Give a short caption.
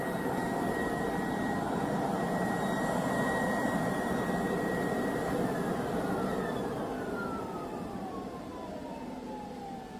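CNC router's vacuum hold-down pump running with a loud rush and a steady whine.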